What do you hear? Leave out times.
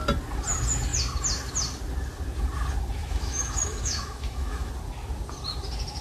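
Birds chirping.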